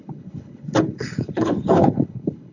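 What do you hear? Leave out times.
Screw-type tie rod end puller on a VW Bus's front tie rod end being tightened with a hand tool. A few scattered clicks.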